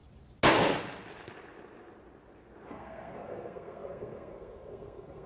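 A single shot from a Para-Ordnance .45 ACP pistol about half a second in, sharp and loud, ringing off and echoing for a couple of seconds.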